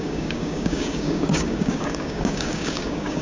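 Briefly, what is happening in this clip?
Close-up eating sounds: chewing, and fingers mixing rice on a steel plate.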